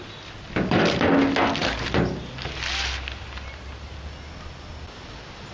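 A sharp click, then a quick run of plastic clicks and knocks about half a second in, with a brief hiss shortly after: a small electric chainsaw and a plastic jug of bar-and-chain oil being handled while the saw's oil reservoir is topped off.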